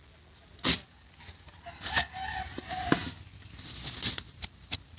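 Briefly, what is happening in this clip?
A stick jabbed into loose soil again and again, each jab a short, sharp crunch or scrape.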